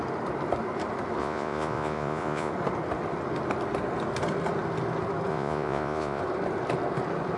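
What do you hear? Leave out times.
O gauge three-rail model train freight cars rolling past on the track: a steady rumble with scattered sharp clicks.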